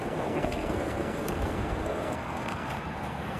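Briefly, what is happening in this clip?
City street traffic and road noise heard while riding along a street.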